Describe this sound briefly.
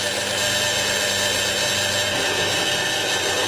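Benchtop drill press running steadily while drilling into a metal plate.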